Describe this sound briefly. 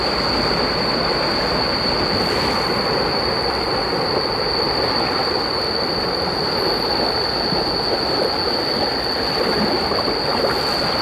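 River water rushing through rock rapids, a steady rush of noise, with a steady high-pitched whine over it.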